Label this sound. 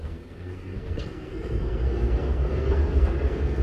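vehicle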